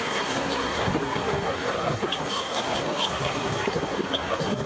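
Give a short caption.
Shantui crawler bulldozer working: its diesel engine runs steadily under the continuous metallic clatter of its steel tracks, with a faint steady whine.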